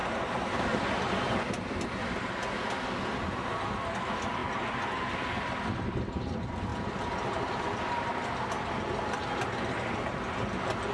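Gas-powered miniature railroad train running steadily, heard from aboard, with cars passing on a busy road alongside.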